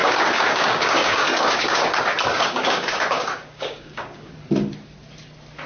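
A roomful of people applauding, dying away about three seconds in to a few scattered claps.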